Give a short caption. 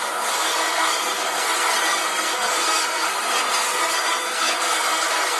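Electric hand planer running and cutting a maple cue-shaft blank, shaving it from square towards round in long strokes with a light cut.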